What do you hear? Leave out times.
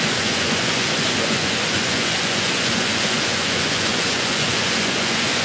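Small waterfall splashing down a rock face: a steady, even rush of falling water with no change throughout.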